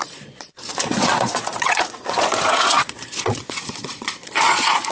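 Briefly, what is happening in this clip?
Irregular rustling, scraping and crinkling of objects being handled and shifted about while clearing out clutter, with no steady rhythm.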